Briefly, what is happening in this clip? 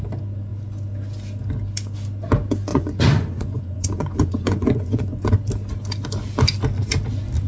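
Small portable blender handled.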